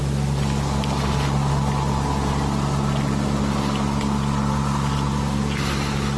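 A steady low mechanical hum made of several held tones, with a few faint clicks over it.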